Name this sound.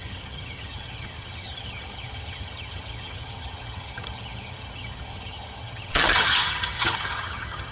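rifle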